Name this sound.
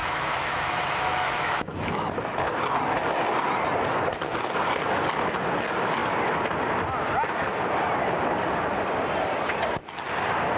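explosion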